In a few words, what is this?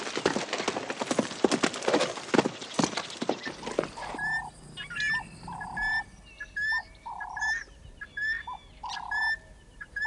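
zebra hooves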